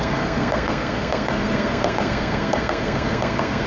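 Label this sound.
electrical contact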